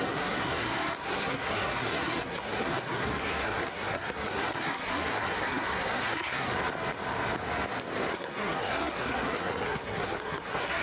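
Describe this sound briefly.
Fireworks going off in dense succession: a continuous din of many overlapping bangs and crackles.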